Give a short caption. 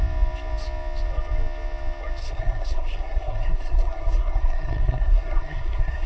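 Experimental noise piece made from re-recorded tape: several steady hum tones held over a heavy low rumble, with scattered faint clicks.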